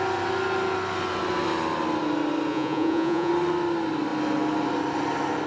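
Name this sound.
hovercraft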